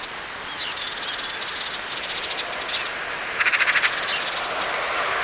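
Boeing 757 freighter on final approach, its jet noise a faint hiss rising steadily in loudness as it nears. Over it, rapid pulsing trills and a few short chirps from small wildlife, loudest in a brief burst about three and a half seconds in.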